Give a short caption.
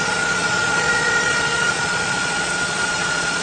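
CNC router spindle running with a steady high whine while its bit routes a wood door panel, over a continuous hiss of cutting.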